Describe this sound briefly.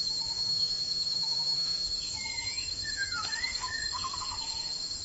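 Forest birds calling over a steady high-pitched drone of insects.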